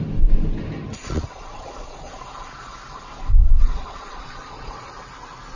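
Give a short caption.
A 65-amp Hypertherm Powermax plasma torch on a CNC table edge-starting on 3/4 inch steel plate.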